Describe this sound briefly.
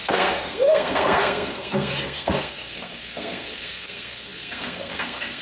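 Onions sizzling steadily in olive oil in a frying pan.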